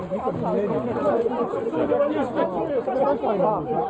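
Several people talking at once: overlapping chatter of a group of voices.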